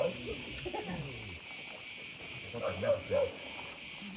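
A steady, shrill chorus of insects runs throughout. Over it come short high yelps from dogs, a few just after the start and a run of them around three seconds in.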